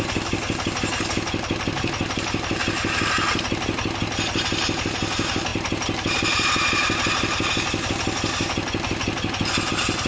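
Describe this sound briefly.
Engine-driven wood lathe: the drive engine runs with a steady, rapid beat.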